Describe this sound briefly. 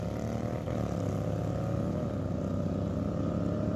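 Two racing lawn tractors launching off the line and accelerating away at full throttle.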